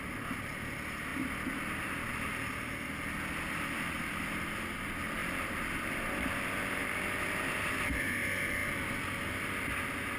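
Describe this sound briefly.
KTM 990 Adventure's V-twin engine running under way over a dirt track, mixed with wind noise on the microphone.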